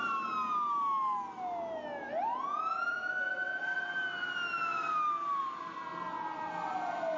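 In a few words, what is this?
siren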